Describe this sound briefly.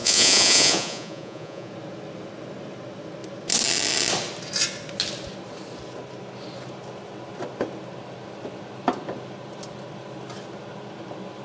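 MIG welder tack-welding a steel patch panel onto a car chassis frame rail.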